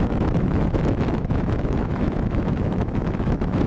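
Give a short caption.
Steady, loud wind rush buffeting the microphone of a roof-mounted action camera on a car cruising at 60 to 80 mph, heaviest and deepest at the low end, with the car's road noise mixed in.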